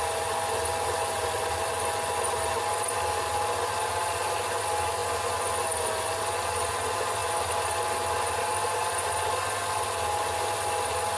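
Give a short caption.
Sherline micro lathe starting up and running at reduced speed while turning a mild steel workpiece, a steady motor and spindle whine.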